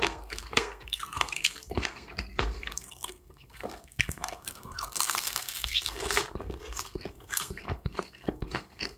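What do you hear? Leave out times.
Crispy honey-glazed fried chicken being bitten and chewed.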